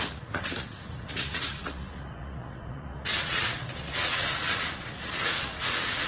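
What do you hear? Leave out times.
Clicks and knocks of a Thermomix's plastic lid and measuring cup being handled.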